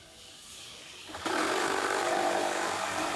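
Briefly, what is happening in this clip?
A few light clicks of the tool being handled.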